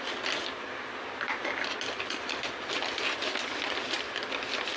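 Thin plastic packaging crinkling as it is handled: a quiet, irregular string of small crackles and ticks.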